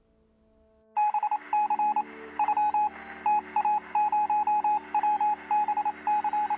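Morse code sounded as a beeping tone of one steady pitch, keyed in short dots and longer dashes, starting about a second in. A faint steady low hum runs underneath.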